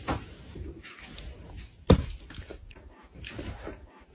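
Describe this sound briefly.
Scattered clicks and knocks from a German Shepherd moving about a room.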